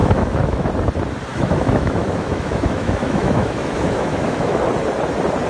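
Large waterfall and rapids on an icy river, a loud steady rush of churning water, with wind buffeting the microphone.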